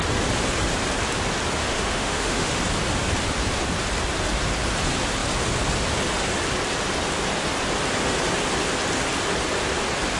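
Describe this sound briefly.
Steady medium-intensity rain hissing.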